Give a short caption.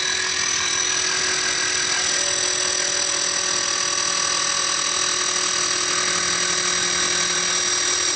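12-volt electric hydraulic car jack's motor and pump running with a steady whine as it lifts a car.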